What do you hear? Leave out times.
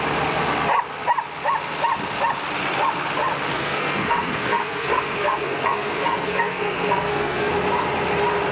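Parade floats towed past by pickup trucks, their engines running with a steady low hum.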